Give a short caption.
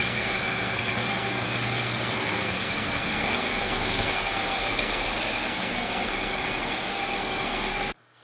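Compact walk-behind floor scrubber running steadily across a hardwood floor: an even motor whine over rushing brush and suction noise as it cleans up the dust left from abrading the old finish.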